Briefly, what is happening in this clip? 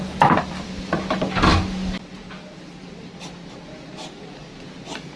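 Kitchen knife cutting into a wax gourd on a wooden cutting board.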